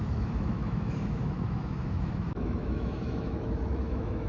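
Steady low rumble of outdoor vehicle and traffic noise. About two and a half seconds in it changes abruptly to a steadier hum with a faint held tone.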